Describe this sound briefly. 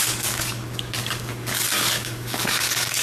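Gift-wrapping paper being torn and crinkled off a present by hand, in irregular bursts of rustling.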